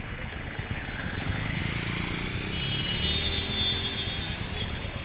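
A motorcycle engine passing close by, growing louder to a peak about three and a half seconds in and then fading.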